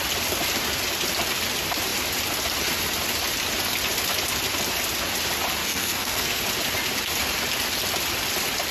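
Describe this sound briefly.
Steady heavy rain: a dense, even hiss of falling rain with scattered individual drop ticks, unchanging throughout.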